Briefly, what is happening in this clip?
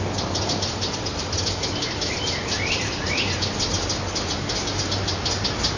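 Outdoor ambience: a steady, rapid high-pitched pulsing of insects, with short bird chirps now and then.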